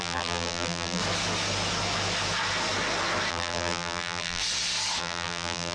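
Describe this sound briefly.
High-velocity dog dryer (force blower) running steadily, blowing air through its corrugated hose onto a wet dog's coat: a continuous rush of air over a steady low motor hum.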